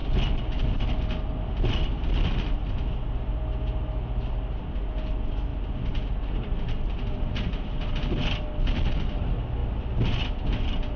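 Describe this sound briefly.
City bus heard from inside as it pulls away.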